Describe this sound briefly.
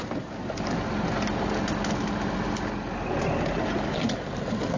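Fibreglass boat hull cracking, splintering and crunching as a Massey Ferguson 2640 tractor's wheels roll over and crush it: a long run of irregular sharp cracks. The tractor's diesel engine runs steadily underneath.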